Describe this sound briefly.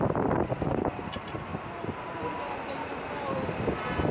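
People's voices talking close by, over a steady wash of city street traffic from the boulevard below.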